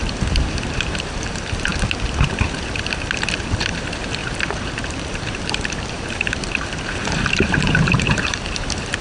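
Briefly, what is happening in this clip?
Underwater ambience on a coral reef heard through the camera housing: scattered sharp clicks and crackles throughout.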